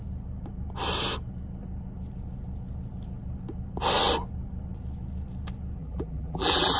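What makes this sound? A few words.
exhaling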